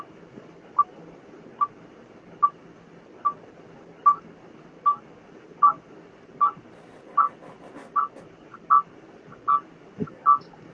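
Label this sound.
beeping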